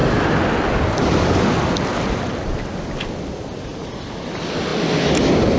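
Surf waves breaking and washing up the beach, with wind buffeting the microphone; the wash eases off in the middle and swells again with a new breaking wave about four and a half seconds in.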